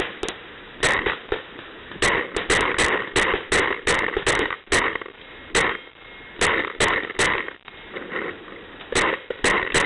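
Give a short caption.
Brass Eagle Stingray paintball marker firing rapidly.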